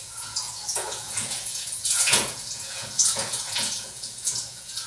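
Zucchini fritters frying in a pan: a steady sizzle with irregular crackling pops, and a louder flurry of pops a little over two seconds in.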